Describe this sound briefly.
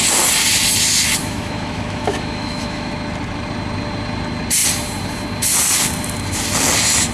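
Freeze spray hissing from an aerosol can's straw in short bursts onto a leaking-capacitor-damaged engine control board, cooling one section at a time to find a thermal fault.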